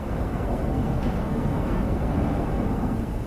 Outside, this is a terrible tempest, with horrible cold wind. This tempest is recorded inside a stable, wind try to destroy the rooftop. Weather was so bad that this inhabitant gave me hospitality in this barn. Strong memory...